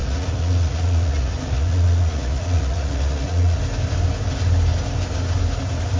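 A steady low rumbling hum with a faint even hiss above it, beside a large pot of tomato masala bubbling in oil on the stove.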